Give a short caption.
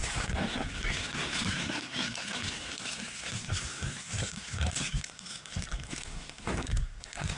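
Hardwood campfire being coaxed along.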